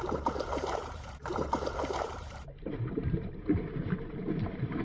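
A hooked tilapia thrashing and splashing at the surface of shallow water as it is reeled in. About three seconds in, the splashing turns muffled and dull, heard from a camera down at the waterline.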